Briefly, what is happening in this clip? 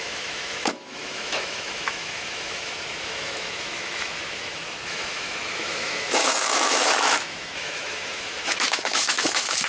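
A car tyre rolling over a string of objects and crushing them one after another.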